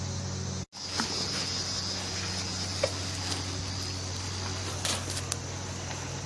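A steady high drone of insects, typical of crickets, over a low steady hum, with a few faint clicks. The sound drops out for a moment about half a second in.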